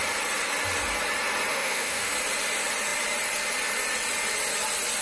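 Dump truck running with its bed raised, tipping a load of sand: a steady, hissing mechanical noise with little bass and no change in level.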